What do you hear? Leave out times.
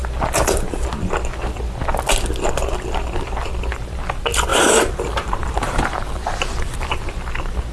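Close-miked eating of spicy cold noodles and kimchi: a steady run of small wet chewing clicks and crunchy bites, with a few louder slurps of noodles scattered through.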